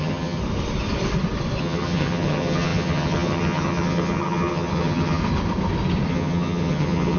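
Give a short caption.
Double-stack intermodal freight cars rolling past at speed: a steady loud rumble with wheels clicking over the rail joints.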